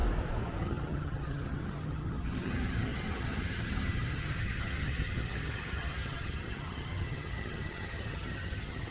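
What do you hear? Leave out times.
City road traffic.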